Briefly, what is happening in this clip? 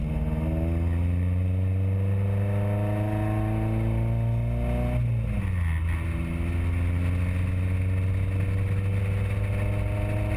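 Honda B16A four-cylinder VTEC engine heard through a side-exit exhaust (4-1 header, test pipe, resonator and SLP Loud Mouth muffler) while the CRX is driven.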